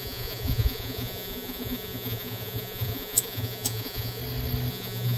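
Steady low electrical hum from a powered AC servo drive and motor test bench, with two faint sharp clicks about half a second apart a little past the middle.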